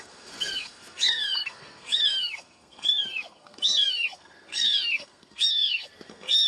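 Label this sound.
kitten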